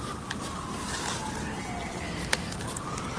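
A faint emergency-vehicle siren wailing, its pitch sliding slowly down and then back up, with a couple of light clicks as a glass is handled.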